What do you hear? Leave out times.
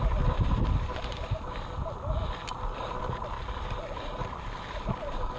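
Wind buffeting the microphone of a camera riding on a mountain bike as it climbs a rocky dirt trail.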